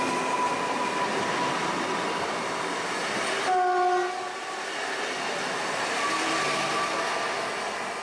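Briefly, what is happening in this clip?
Newag Impuls 31WE-001 electric multiple unit passing along the platform, its motor whine rising in pitch as it comes close.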